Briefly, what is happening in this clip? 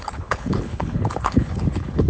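A ridden horse walking, its hooves clopping at an uneven walking pace.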